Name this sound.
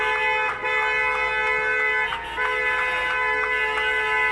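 car horn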